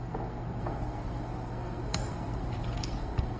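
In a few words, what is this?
hex driver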